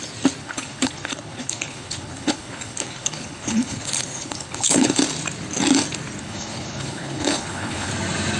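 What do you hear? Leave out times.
Close-up crunching and chewing of crispy fried cassava snacks.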